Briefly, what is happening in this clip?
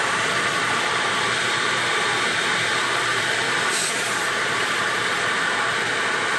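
Shop vac running steadily in blower mode, an even rush of air with a motor hum. Its air is forced through a funnel into a scooter's transmission to push out the last of the gear oil.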